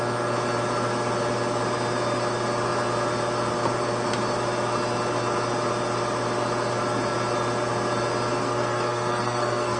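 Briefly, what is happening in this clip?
Low, steady electrical mains hum with a faint hiss, unchanging throughout.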